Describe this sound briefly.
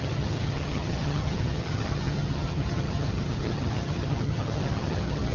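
Steady loud rushing of water from a waterfall and its stream, an even hiss-and-roar that does not change.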